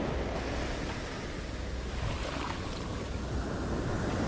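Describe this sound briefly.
Ocean surf washing onto a sandy beach, a steady rush that slowly swells and eases, with wind buffeting the microphone.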